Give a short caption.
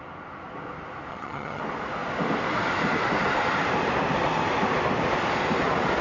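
Seibu 6000-series electric train (set 6117F) running through a station at speed without stopping.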